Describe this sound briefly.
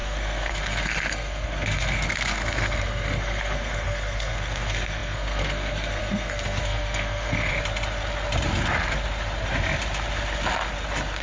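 Range Rover L322 with a 3.6 TDV8 diesel crawling slowly down stepped rock ledges, its engine running low and steady while the tyres crunch and grind over rock and loose stones.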